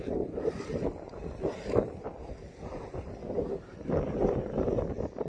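Wind buffeting a hand-held phone's microphone: an uneven rumble that swells and fades.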